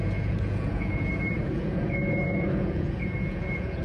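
Steady low rumble of street traffic, with a short high-pitched beep repeating about once a second.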